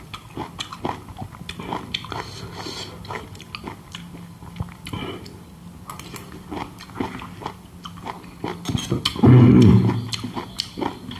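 Close-miked eating: chewing and mouth smacking, with many short clicks as a metal spoon scrapes rice on a banana leaf. About nine and a half seconds in there is a loud, short vocal sound from the eater.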